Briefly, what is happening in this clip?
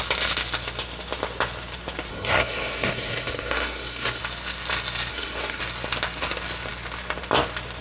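Omelette eggs frying in a pan with a soft, steady sizzle and crackle, swelling in places. A few sharp utensil-like clicks come through.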